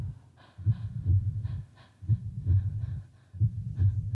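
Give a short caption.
A heartbeat-like throbbing pulse in a dramatic soundtrack.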